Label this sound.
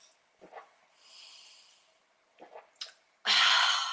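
person drinking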